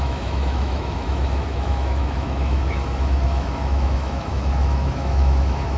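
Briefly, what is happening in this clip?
Low, steady rumble of a tugboat's diesel engines working a barge downriver, slowly growing louder as the tug comes closer.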